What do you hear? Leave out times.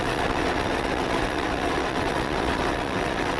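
Loud, steady engine-room noise from a ship's main diesel engine and the machinery around it, a dense hissing noise with a high whining tone that comes and goes.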